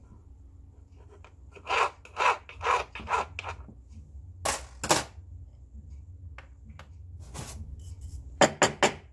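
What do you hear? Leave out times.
Hand-filing a metal ring to smooth its surface.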